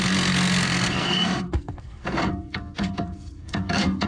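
Impact wrench running for about a second and a half, spinning loose a bolt on a BMW X5's front suspension, then a string of short clicks and knocks from the tool and metal parts.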